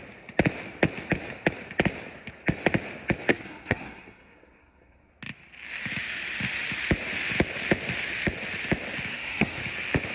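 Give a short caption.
Consumer fireworks going off: a rapid string of bangs and crackles from aerial shells and a firework cake.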